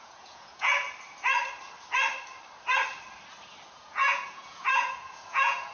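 A dog barking seven times: a run of four barks, a short pause, then three more.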